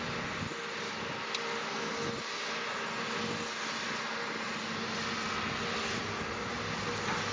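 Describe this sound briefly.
Matador ME315 excavator's diesel engine running steadily under load as it digs soil and swings to load a dump truck, with a few sharp knocks from the bucket and its linkage.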